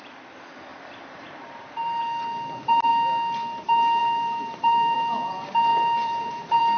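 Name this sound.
crossing bell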